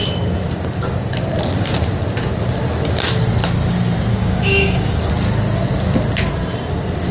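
Clear plastic shrink-wrap crackling and crinkling as it is picked at and peeled off a cardboard box, with a sharp snap about two and a half seconds in and a smaller one later.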